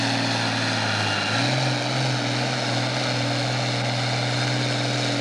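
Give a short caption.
Farm-stock diesel tractor's engine held at full throttle under heavy load while pulling a weight-transfer sled, a steady deep drone.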